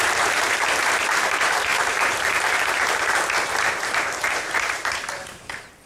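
Audience applauding, many hands clapping, dying away about five and a half seconds in.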